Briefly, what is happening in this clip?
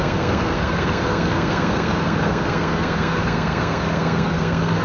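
Robin 2120 light aircraft's piston engine and propeller running steadily in flight, heard from inside the cockpit along with the rush of air.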